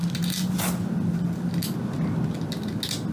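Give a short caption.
Scattered light clicks and rustles of plastic wiring connectors and loose wires being handled and plugged together while a new wiring loom is fitted to a small quad bike, over a faint low hum.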